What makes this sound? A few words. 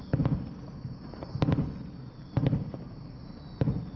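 fireworks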